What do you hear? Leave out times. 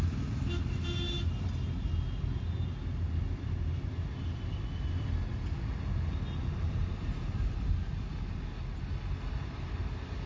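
Steady low rumble of a car's engine and road noise heard from inside the cabin, with vehicle horns in the surrounding traffic.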